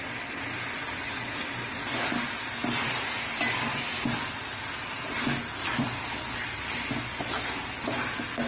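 Wooden spatula stirring and scraping thick beetroot halwa in a metal pan, with short scrapes and knocks against the pan every second or so. Underneath is a steady sizzle as the last of the water cooks off in ghee and the halwa thickens.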